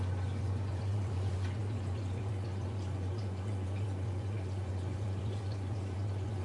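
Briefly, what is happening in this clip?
Miele G5500 SCI built-in dishwasher running its wash cycle: a steady low hum with water splashing and dripping inside the tub, and a few faint ticks.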